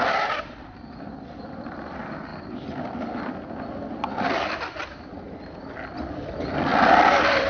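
Skateboard rolling down an asphalt road, its wheels giving a steady rough rumble, with three louder rushes of wheel noise as the rider carves hard turns: at the start, a little past halfway, and near the end.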